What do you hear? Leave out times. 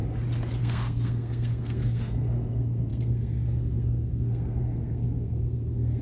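A steady low hum, with a few faint soft rustles and small clicks over it.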